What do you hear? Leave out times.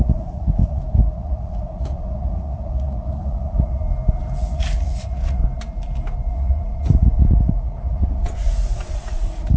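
Car rolling slowly, heard from inside the cabin: a low tyre and road rumble with a steady mid-pitched hum throughout and a few dull low thumps.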